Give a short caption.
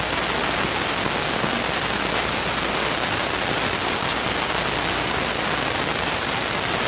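A steady, even hiss, with a few faint sharp clicks of kitchen scissors snipping fish.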